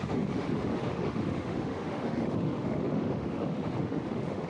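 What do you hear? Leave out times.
Double-stack container freight train passing close by on the adjacent track, heard from the doorway of a passenger coach: a steady rumble of wagon wheels on rail, with wind buffeting the microphone.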